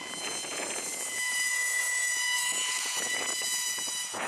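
Small brushed electric motor and propeller of a 330 mm 1S foam flying wing whining overhead in flight, a steady high-pitched buzz that grows louder around the middle and fades near the end.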